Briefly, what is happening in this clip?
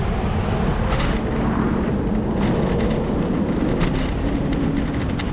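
Wind noise buffeting the microphone of a camera on a moving bicycle, mixed with road traffic.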